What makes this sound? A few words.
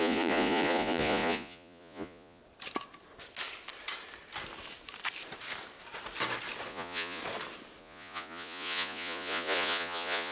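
hand saw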